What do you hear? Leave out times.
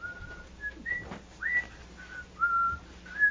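A person whistling a tune.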